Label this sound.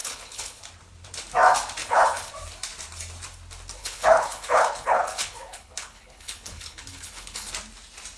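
dog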